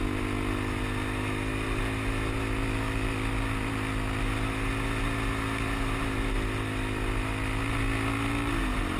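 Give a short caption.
Suzuki DR-Z dual-sport motorcycle's single-cylinder four-stroke engine running under way on a gravel road. Its pitch climbs slowly.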